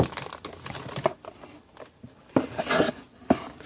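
Plastic bag crinkling and a cardboard box rustling as a small plug-in ionic air purifier in its bag is slid out of the box, with a few light knocks as it is handled on a wooden table. There is a quieter stretch about halfway through.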